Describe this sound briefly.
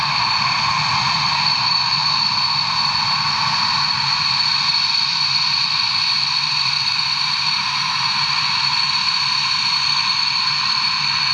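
Dassault Mirage 2000's single jet engine running at taxi power: a steady high-pitched whine over a low rumble.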